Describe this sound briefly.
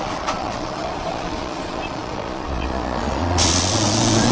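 Tracked armoured vehicles driving past, their engines running and tracks rattling.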